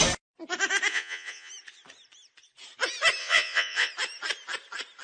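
A brief loud burst of noise at the very start, then a person laughing in quick, high-pitched pulses, several a second, strongest in the second half.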